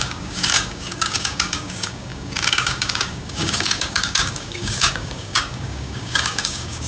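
A small serrated knife peeling the hard skin off a raw quince: an irregular run of short, crisp scrapes and snicks as the blade cuts under the skin.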